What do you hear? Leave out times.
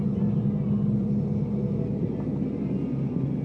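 Fendt 718 Vario tractor engine running steadily under load as it pulls a rotary rake, heard as a low drone from inside the cab.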